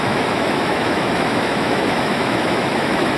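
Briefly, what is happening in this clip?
Steady rushing of river rapids pouring between boulders.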